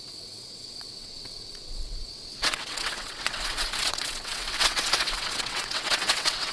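Plastic zip-top bag crinkling, with crushed potato chips crackling inside as it is squeezed and worked by hand to coat a trout fillet. The crinkling starts about two and a half seconds in and keeps going.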